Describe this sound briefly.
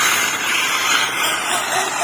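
Arrma Kraton 6S RC car on Schumacher tyres driving across paving.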